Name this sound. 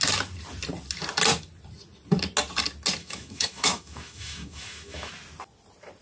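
handling noise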